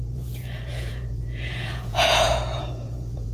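A ceiling fan running with a steady low hum. A woman gives one short breathy exhale, like a sigh or a soft laugh, near two and a half seconds in.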